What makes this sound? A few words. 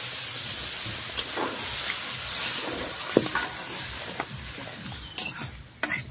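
sizzling pan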